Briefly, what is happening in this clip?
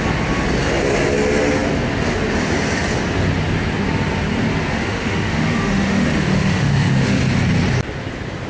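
Electric commuter trains at a station platform: a steady rumble of train running on the rails.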